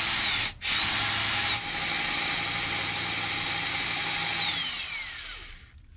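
Power drill boring into a Mazda Miata's oil pan with a full-size bit, the hole not yet broken through. The motor runs at a steady speed with a brief stop about half a second in, then the trigger is released near the end and the whine falls as it spins down.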